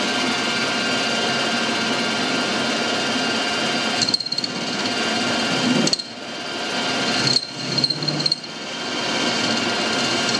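Metal lathe running with a four-jaw chuck spinning while a turning tool cuts a centre on a stub of steel slightly harder than mild steel, the compound slide fed by hand. The steady cutting noise drops away briefly a few times in the middle.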